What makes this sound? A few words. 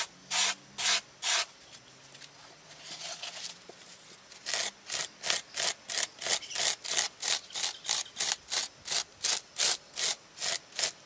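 foam scraping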